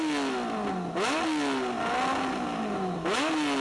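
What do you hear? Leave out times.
Yamaha R6's 600 cc inline-four engine revved hard over and over with the bike standing still, each rev rising quickly and falling back, sometimes dropping nearly to idle before the next. Sharp pops and cracks from the exhaust come between revs, the backfiring that throws flames from the silencer.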